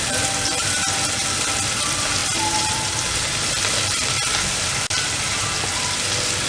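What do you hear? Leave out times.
Marinated dried anchovies (nethili karuvadu) sizzling in hot oil in a saucepan as handfuls are dropped in: a steady hiss with a few faint pops.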